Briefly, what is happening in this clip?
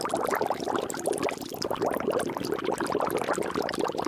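Water bubbling and splashing steadily: a dense, even run of many small pops and splashes.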